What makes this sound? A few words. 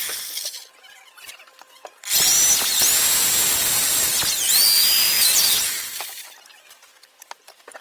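electric drill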